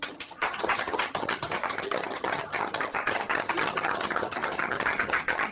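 A small audience clapping, starting about half a second in and continuing as quick, irregular claps.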